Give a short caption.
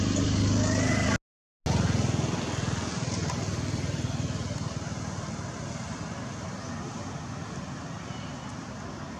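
Steady outdoor background noise with a low motor-like hum, such as a nearby vehicle running.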